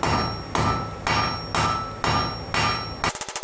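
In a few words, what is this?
hammer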